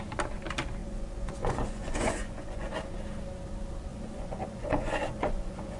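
Scattered light clicks and taps, with a brief scraping rustle about one and a half seconds in: cables being handled and the plastic back cover of a Huion Kamvas 22 Plus pen display being fitted back on.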